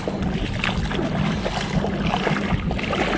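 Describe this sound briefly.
Wind rushing over the microphone, with a steady low hum underneath and a few small knocks from handling.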